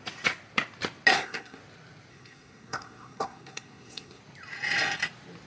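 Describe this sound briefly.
Metal dishes and a serving spoon clinking as food is served out onto plates: a quick run of clinks and taps, a few more after a pause.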